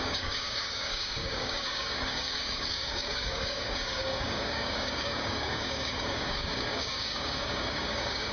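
Steady hiss of high-pressure water jetting from fire hose nozzles and spraying against a hanging barrel, with a steady low rumble underneath.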